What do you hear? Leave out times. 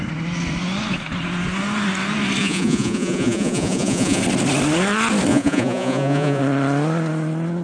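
Mitsubishi Lancer Evolution rally car's turbocharged four-cylinder engine at full throttle, rising in pitch and breaking at each gear change, in several separate passes. Between the passes the engine sinks into a steady rushing noise.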